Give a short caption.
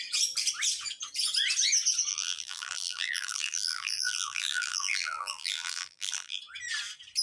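A mixed flock of caged aviary birds, parakeets and lovebirds among them, calling together in a dense chatter of chirps and squawks.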